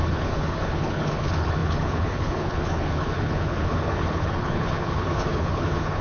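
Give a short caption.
Bus engine running steadily under load, heard from inside the cab, as the bus fords a river and pulls out of it.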